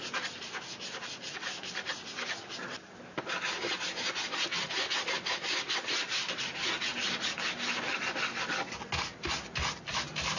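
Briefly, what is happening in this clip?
Small wooden-handled dauber brush scrubbing cordovan cream into a cordovan leather shoe, a rapid bristly rubbing in quick back-and-forth strokes.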